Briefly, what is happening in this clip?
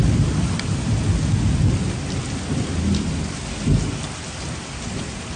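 Steady heavy rain falling.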